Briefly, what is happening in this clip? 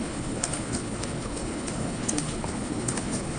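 Scattered faint clicks from a computer keyboard and mouse: shift-right-clicks selecting vertices and presses of the J key.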